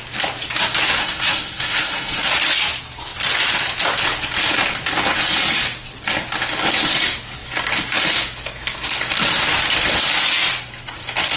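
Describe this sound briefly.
Bernese Mountain Dog ripping and chewing a brown paper bag: irregular bursts of paper crinkling and tearing, over and over, with short pauses between.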